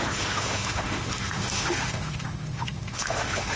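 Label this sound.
water splashing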